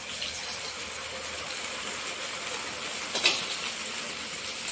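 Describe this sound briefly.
A few sharp metal clicks.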